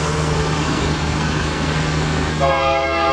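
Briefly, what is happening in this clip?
Freight train's diesel locomotive passing with a steady low engine drone. Its multi-chime air horn sounds six blasts.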